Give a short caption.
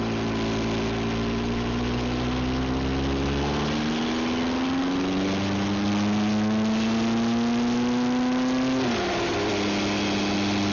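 Vehicle engine under way, recorded from an onboard camera with steady wind and road noise.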